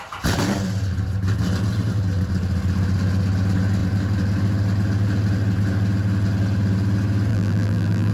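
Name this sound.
car engine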